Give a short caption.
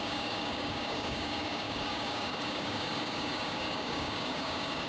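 Class 40 diesel-electric locomotive on the move, heard from inside its cab: its English Electric 16-cylinder engine runs steadily under the rattle of the wheels over the rails.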